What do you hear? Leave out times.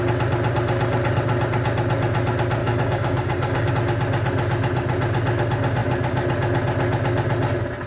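A 2014 Gilera Runner SP 50 scooter's single-cylinder two-stroke engine idles steadily with a rapid, even popping beat.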